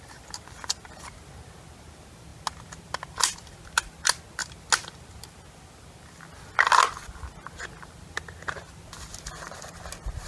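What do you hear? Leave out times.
Scattered faint clicks and crunches.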